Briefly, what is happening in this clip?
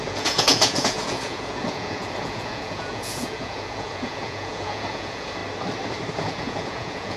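Indian Railways passenger train running at speed, heard from inside a coach.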